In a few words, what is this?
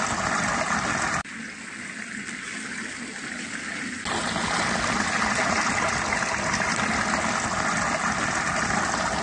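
stream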